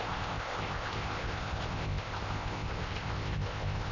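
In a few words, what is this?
water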